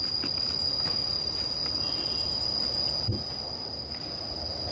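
Steady high-pitched insect drone over a quiet outdoor background, with one short dull knock about three seconds in.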